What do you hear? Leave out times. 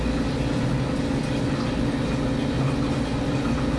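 Aquarium filter running: a steady trickle and wash of water over a low, steady hum.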